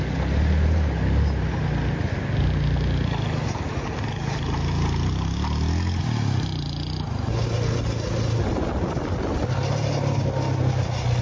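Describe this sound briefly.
Motorcycle engine running over the steady rush of a rocky mountain stream.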